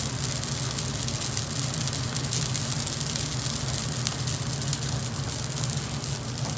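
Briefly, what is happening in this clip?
Yaki manjū buns sizzling and crackling steadily on the grill, with a steady low hum underneath.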